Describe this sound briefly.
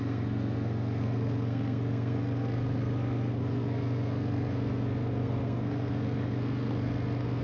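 Harley-Davidson Evolution Fat Boy's air-cooled V-twin engine running steadily at highway cruising speed, with an even rush of wind and road noise.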